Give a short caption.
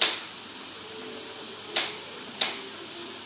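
Chopped aromatics frying in oil in a steel wok, a steady sizzle.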